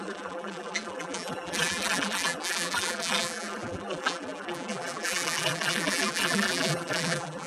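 Cordless drill boring into the edge of a particleboard panel: two bursts of drilling, each about two seconds long, with a rough rasping sound as the bit cuts the chipboard.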